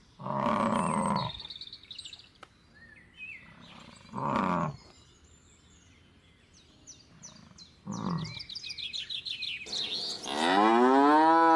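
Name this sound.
cow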